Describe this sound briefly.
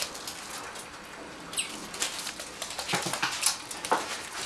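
Prairie dogs' claws clicking and scratching on a wooden floor as one lunges at the other and they scramble about.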